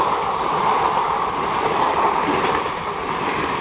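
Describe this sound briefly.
WDP 4D diesel locomotive blowing its air horn in two long blasts as it approaches.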